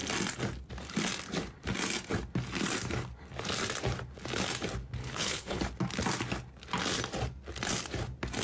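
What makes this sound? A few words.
slime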